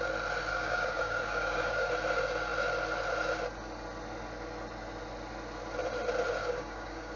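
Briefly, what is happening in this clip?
Bench grinder running steadily while a small steel pin is pressed against its wheel to grind a flat on one edge, in four short grinding passes.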